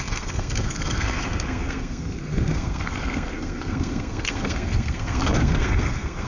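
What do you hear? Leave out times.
Mountain bike riding fast down a rocky dirt trail: tyres crunching over loose stones and dirt.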